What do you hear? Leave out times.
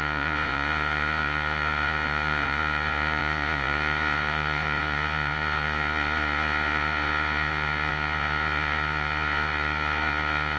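Piper PA-12 Super Cruiser's piston engine and propeller running steadily in flight, heard from inside the cabin as an even drone that holds the same pitch and level throughout.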